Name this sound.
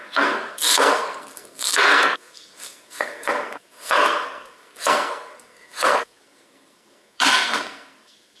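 knife chopping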